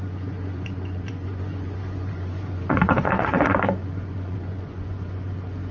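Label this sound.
hookah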